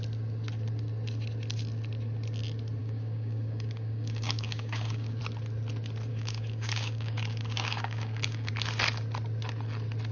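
Foil wrapper of a Pokémon trading card booster pack being torn open and crinkled by hand: scattered crackles at first, growing busier from about halfway through, with the sharpest crinkle near the end. A steady low hum runs underneath.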